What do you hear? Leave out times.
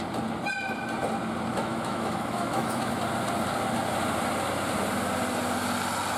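JNR DE10 diesel-hydraulic locomotive pulling away at the rear of a train of blue passenger coaches.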